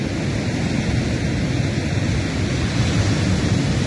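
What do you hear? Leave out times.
Heavy surf breaking and churning against a rocky shore: a continuous low rumble of waves that swells and eases, with wind buffeting the microphone.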